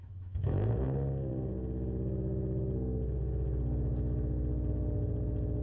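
A car engine starts up about half a second in, revs up briefly, then runs loud and steady close by. It stops abruptly near the end.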